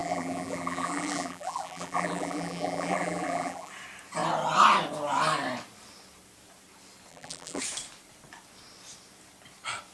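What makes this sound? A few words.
dog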